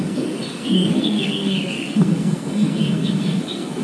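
Small birds chirping in short phrases, about a second in and again near three seconds in, over a steady low rumbling noise that is louder than the birds.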